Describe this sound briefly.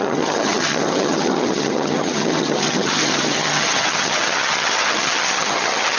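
Strong wind buffeting the microphone over choppy sea, with waves and water rushing throughout.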